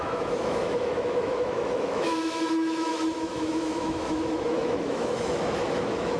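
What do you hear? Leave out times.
Train horns sounding long, held notes, at times two notes at once, as trains enter an underground station.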